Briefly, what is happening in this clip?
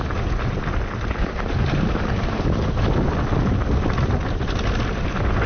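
Mountain bike descending a rough, rocky trail: tyres rolling over loose stones with many small rattles and clicks, over a steady low rumble of wind on the microphone.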